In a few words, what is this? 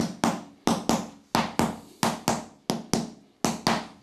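mallet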